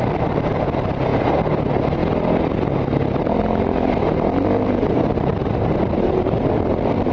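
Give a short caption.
Single-cylinder KTM dirt bike engine running under load on a trail ride, revs rising and falling as the rider works the throttle and gears, with wind noise on a helmet-mounted camera.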